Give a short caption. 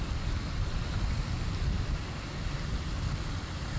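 Wind buffeting the microphone: an uneven low rumble under a steady hiss.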